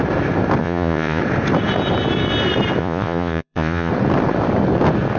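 Wind rushing over the microphone of a moving scooter, mixed with road and traffic noise. The sound cuts out for an instant about two-thirds of the way through.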